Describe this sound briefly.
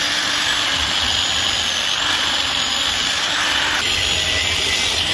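Angle grinder with a wire cup brush running continuously against a steel motorcycle exhaust muffler, scrubbing off heavy rust. Its high motor whine wavers slightly under the work.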